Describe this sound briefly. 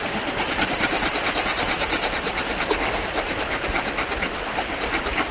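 A small hand saw cutting through a green grand fir pole about an inch and a half thick, in quick, steady back-and-forth strokes.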